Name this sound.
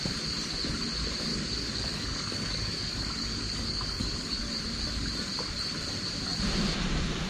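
insect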